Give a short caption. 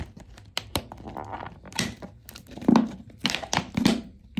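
Hard plastic toy egg shells and a clear plastic capsule handled and pried apart by hand: irregular sharp clicks and knocks, with crinkling of plastic wrap in between.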